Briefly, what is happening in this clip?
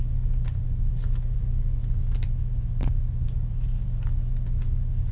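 Trading cards and clear plastic card holders being handled: scattered light clicks and taps at irregular intervals, over a steady low electrical hum.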